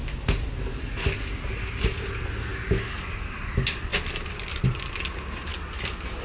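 Footsteps on gritty concrete stairs and floor: short scuffing knocks about one a second, with a faint steady hiss beneath.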